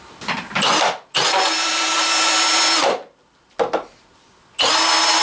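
Milwaukee M18 Fuel cordless hammer drill spinning an 8-inch K-Drill ice auger free in the air, in its low gear: a brief knock about half a second in, then a steady motor whine for about a second and a half that winds down and stops. A short click follows, then the drill starts up again with the same steady whine near the end.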